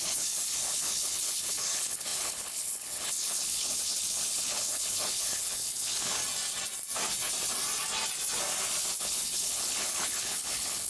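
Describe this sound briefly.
Brazing torch flame hissing steadily as it heats a bicycle frame's bottom bracket joint for brazing.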